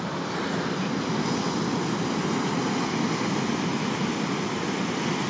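Steady rushing noise of ocean surf and wind on the microphone.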